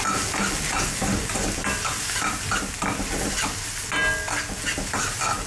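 Metal ladle stirring and scraping a spice masala frying in a steel balti pan, with steady sizzling under repeated short scrapes and knocks. A little past four seconds in, the ladle strikes the pan with a ringing clang.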